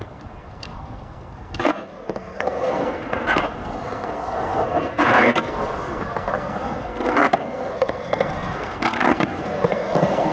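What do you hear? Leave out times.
Skateboard wheels rolling over the concrete of a skatepark bowl, a rushing sound that swells and fades as the skater carves up and down the walls.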